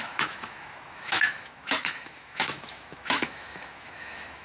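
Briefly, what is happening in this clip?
Light Circassian shashka (sabre) chopping pieces off a thick vine held in the hand. There are about thirty sharp cracks of the blade cutting through the wood, many coming in quick runs of two to five strikes.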